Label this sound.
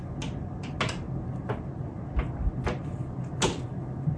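cat claws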